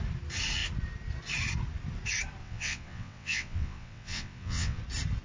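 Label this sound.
spray can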